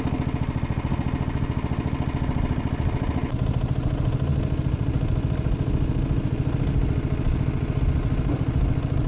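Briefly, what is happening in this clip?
Motor of a wooden river boat running steadily underway, with a few abrupt shifts in tone.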